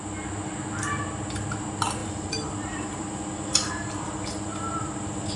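A few light clicks of a spoon and chopsticks against dishes, the sharpest about two-thirds of the way in, over a steady low hum.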